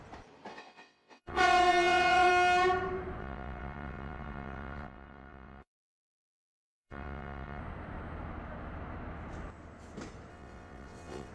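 A train horn gives one loud blast lasting about a second and a half, starting about one and a half seconds in, over the steady running noise of a passing train. The train noise cuts out abruptly for about a second midway, then resumes steadily with a few faint clicks near the end.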